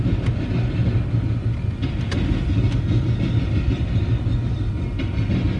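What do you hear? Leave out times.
Empty coal hopper cars of a freight train rolling past, a steady low rumble.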